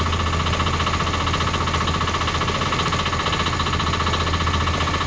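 Petter-Westerbeke marine diesel idling in neutral, a steady, even knocking run.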